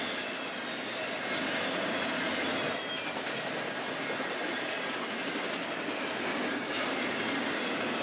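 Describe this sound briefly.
Double-stack container train rolling past: a loud, steady rumble of steel wheels on rail, with faint high wheel squeal and occasional clicks over the rail joints.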